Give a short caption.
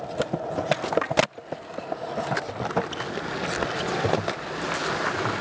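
Skateboard wheels rolling over smooth concrete with a steady rumble, broken by sharp clacks of the board popping and landing tricks.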